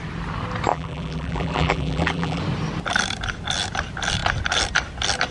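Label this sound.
ratchet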